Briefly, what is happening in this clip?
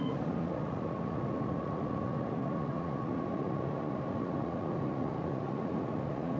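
Otis hydraulic elevator car descending smoothly.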